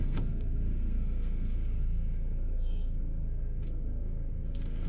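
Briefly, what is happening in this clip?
Car engine idling steadily, heard from inside the cabin, while the windshield wipers sweep the glass.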